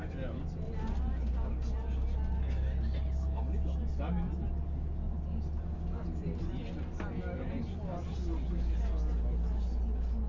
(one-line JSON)
{"date": "2011-07-08 17:05:00", "description": "Postauto nach Wyler im lötschental zum Umsteigen in die Seilbahn. es wird immer Rucksackiger und Bergschuhiger", "latitude": "46.38", "longitude": "7.75", "timezone": "Europe/Zurich"}